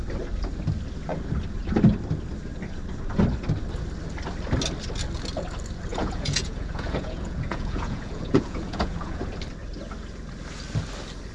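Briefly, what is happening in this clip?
Wind buffeting the microphone aboard a small fishing boat on open water, with scattered knocks and clicks from the boat.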